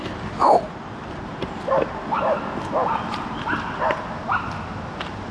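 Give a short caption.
The brushless motor of an MJX Hyper Go H14MK 1/14 RC car, run on a 3S LiPo, whines at full throttle with its tyres on asphalt.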